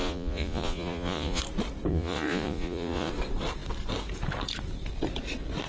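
Shaved ice with matcha being bitten and chewed up close, a dense run of irregular sharp crunches and crackles. A metal spoon scoops ice from the bowl between bites.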